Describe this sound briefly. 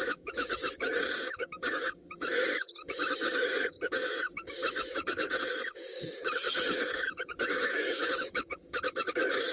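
Barn owls giving their long, wheezy hissing 'snore' call, broken by many brief gaps. This is the call barn owls make when begging food and during courtship.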